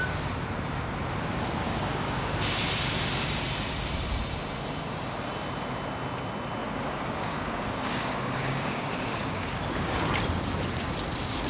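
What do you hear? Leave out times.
Street traffic noise.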